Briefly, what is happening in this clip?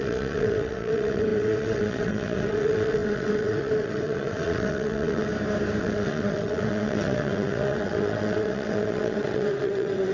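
Claas Jaguar 840 forage harvester running at working speed while chopping grass silage and blowing it into a trailer: a steady engine drone under a strong, steady whine.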